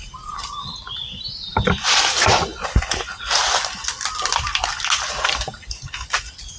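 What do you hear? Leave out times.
Asian elephant moving through and feeding on forest vegetation: irregular rustling and crunching of leaves and branches, with several sharp snaps.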